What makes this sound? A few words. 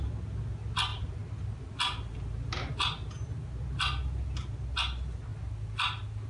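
ticking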